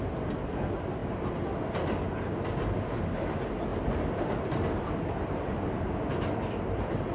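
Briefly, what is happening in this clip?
New York City subway train running through a tunnel, heard from inside the car: a steady rumble and rattle with irregular wheel clacks.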